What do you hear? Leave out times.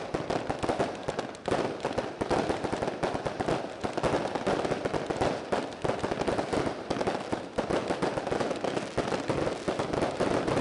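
Aerial fireworks going off in a dense, continuous barrage of rapid bangs and crackles.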